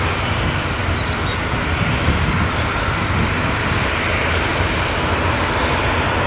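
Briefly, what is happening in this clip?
Jet airliner on approach to land.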